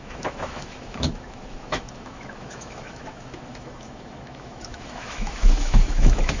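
Lobster pot hauled up by hand on its rope over the side of a small boat: a few light knocks at first over a low steady hum, then loud low thumps with water in the last second and a half as the pot comes out of the sea and bumps against the hull.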